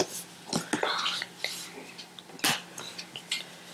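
A few sparse, single computer pointer clicks, the loudest about two and a half seconds in, placing anchor points with Photoshop's pen tool. Soft breathy murmuring and a faint steady hum lie underneath.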